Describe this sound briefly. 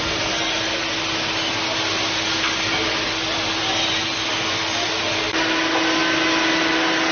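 Steady machine noise, a fan-like rush with a constant hum.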